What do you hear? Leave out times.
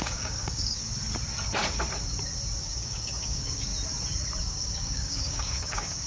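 Steady high-pitched insect chorus.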